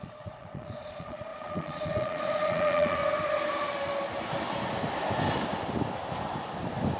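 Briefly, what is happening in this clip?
Class 88 locomotive arriving with a long container freight train.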